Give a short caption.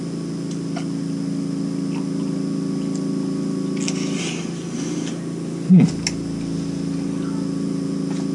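A steady low hum of several tones runs throughout, with faint small clicks of a man chewing hard candy (Skittles) with his mouth closed.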